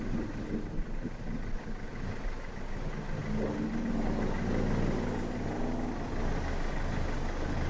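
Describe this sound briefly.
Four-wheel drive's engine running steadily at low speed, heard from inside the cabin, while crossing a flooded, rapid creek.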